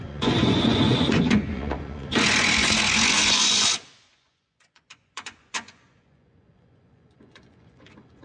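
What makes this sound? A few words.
impact wrench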